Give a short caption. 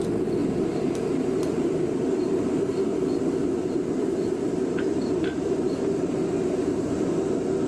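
Hand hammer striking red-hot steel on an anvil.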